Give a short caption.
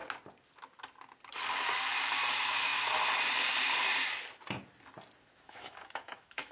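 Laptop parts being handled and pried apart by hand: a stream of plastic and metal clicks, taps and knocks.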